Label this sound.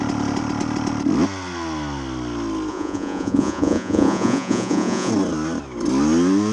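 motorcycle engine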